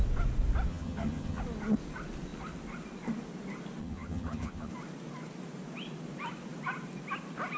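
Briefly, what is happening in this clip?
Andalusian podenco hound yelping repeatedly from thick brush while hunting a rabbit.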